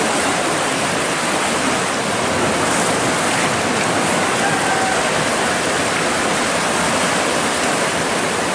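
Fast, turbulent river water rushing steadily along a stone-lined channel.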